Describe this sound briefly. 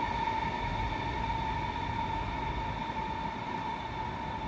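Chinese high-speed electric train accelerating past a station platform: its traction motors whine over a low rumble from the wheels.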